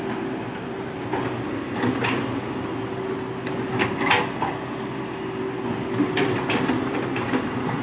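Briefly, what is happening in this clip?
Komatsu PC120-5 hydraulic excavator running steadily while digging, its diesel engine humming with a constant steady tone.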